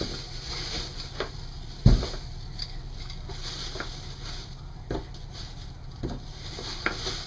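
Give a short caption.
Someone handling things in a kitchen: irregular knocks and clinks, as of dishes, utensils and wooden cabinet doors, over a steady hiss.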